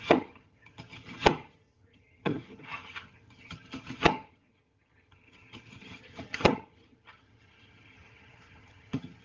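Chef's knife slicing a peeled onion into rounds on a thin plastic cutting mat, each cut ending in a sharp knock of the blade on the board. The knocks come irregularly, a second or more apart.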